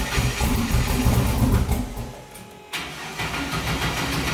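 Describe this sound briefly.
Starter cranking a 5.3-litre LS V8 at low cranking speed without it firing.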